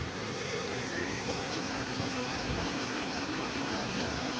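A motor vehicle engine running with a steady hum at one fixed pitch. It comes in just after the start and holds unchanged.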